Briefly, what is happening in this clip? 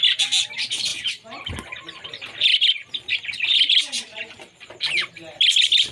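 A flock of budgerigars chattering and warbling continuously.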